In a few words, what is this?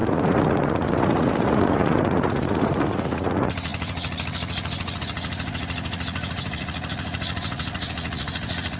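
boat engine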